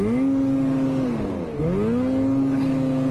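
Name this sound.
snowmobile engine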